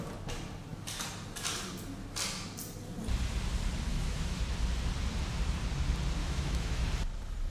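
A few short rustles and clicks of handling at a shop counter. About three seconds in, this gives way to a steady outdoor hiss with a heavy low rumble, typical of wind on the microphone, which cuts off abruptly about seven seconds in.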